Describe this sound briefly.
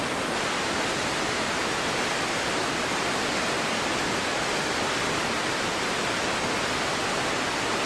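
Fast mountain river water rushing over rocks, a steady, even sound of water that does not change.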